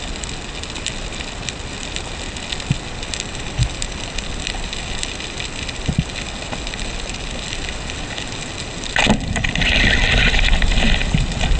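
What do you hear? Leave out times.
Speargun fired underwater.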